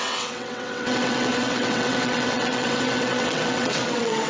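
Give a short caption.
Ridgid 6-inch jointer running, its cutter head planing boards with a steady hum.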